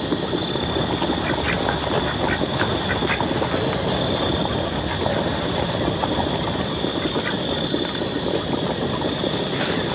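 A whole beaver cooking on a small smoking grill: a faint, steady hiss of sizzling with scattered small pops and crackles, under a thin, steady, high-pitched whine.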